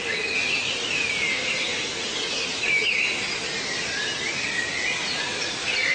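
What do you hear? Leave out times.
Nature soundscape of many birds chirping, with short swooping calls overlapping one another above a steady background hiss. A few calls stand out louder than the rest.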